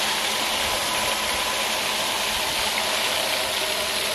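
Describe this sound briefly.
Homemade water turbine running: a high-pressure water jet hisses and splashes onto the spinning bladed wheel, over a steady mechanical hum from the wheel, belt drive and generator as they turn at speed and generate electricity.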